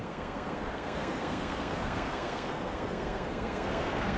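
Whitewater rapids churning around an inflatable raft: a steady rush of water that grows a little louder near the end, with wind buffeting the microphone.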